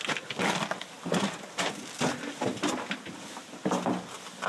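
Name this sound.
footsteps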